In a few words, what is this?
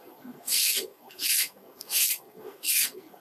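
razor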